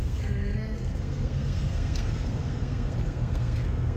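Road and engine noise inside a moving car's cabin, a steady low rumble. A short voice sound comes about half a second in.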